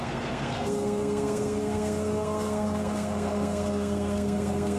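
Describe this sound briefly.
Claas Jaguar 850 forage harvester chopping maize and blowing it into a forage wagon, with a New Holland tractor running alongside: a steady engine drone with a held whine over a dense hiss. The mix changes abruptly several times.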